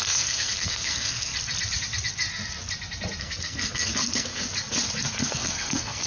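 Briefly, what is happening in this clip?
A dog with its nose pushed into a burrow in grass, sniffing and scrabbling at it in three long bouts of rapid, scratchy rustling.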